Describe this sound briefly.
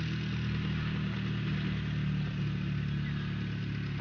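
Cattle mooing.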